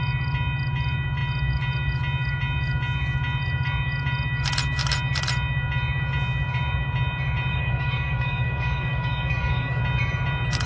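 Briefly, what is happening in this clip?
Metra commuter train approaching in the distance.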